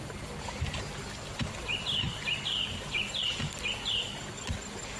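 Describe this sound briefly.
A long-handled hoe chopping into earth.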